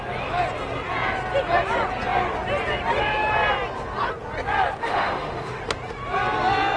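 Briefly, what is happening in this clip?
Spectators talking and calling out.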